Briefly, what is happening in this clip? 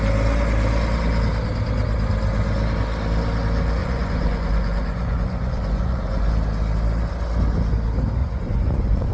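Heavy truck's diesel engine running loud and steady.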